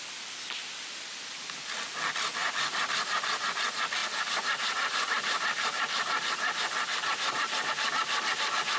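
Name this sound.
hand saw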